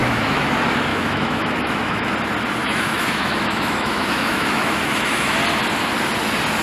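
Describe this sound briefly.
Steady outdoor noise of a tractor engine running at idle with traffic hiss off a wet road.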